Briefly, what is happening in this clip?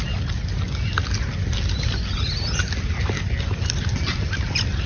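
Gray langurs feeding around a cardboard box, with scattered small rustles and ticks, over a steady low rumble.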